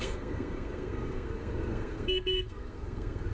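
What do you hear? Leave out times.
A motorcycle running steadily under way, its engine mixed with road and wind rush.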